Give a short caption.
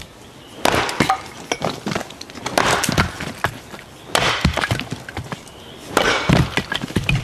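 Vintage single-bit axe chopping firewood on a stump block.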